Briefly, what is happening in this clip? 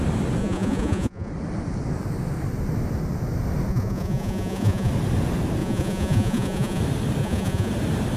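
Class V whitewater rapids rushing loudly over and between boulders, a steady, full-bodied rush of water.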